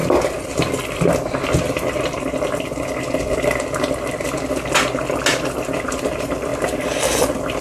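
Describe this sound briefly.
Coconut-milk chicken curry bubbling at a boil in a pot, with scattered short clinks of a utensil against the pot.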